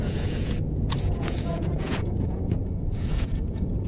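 Clear plastic transfer film being peeled slowly off vinyl sticker lettering on a car window: a soft rustling crinkle of the film, with a few small sharp clicks.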